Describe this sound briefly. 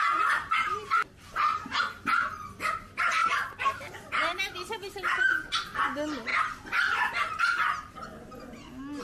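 Indian Spitz puppies yipping and barking in quick runs of short, high yaps while jumping up for watermelon held out to them.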